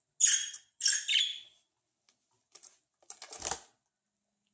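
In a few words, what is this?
budgie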